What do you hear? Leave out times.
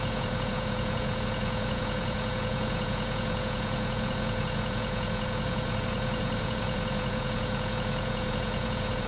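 Ford F-450 truck engine idling steadily under the open hood, with a steady whine over the running.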